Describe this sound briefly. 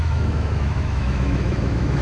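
Sport motorcycle engine heard from onboard with wind rush on the microphone, running at a steady high pitch with two brief dips.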